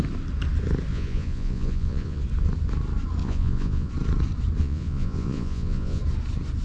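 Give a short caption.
Orange tabby cat purring steadily close up while being stroked.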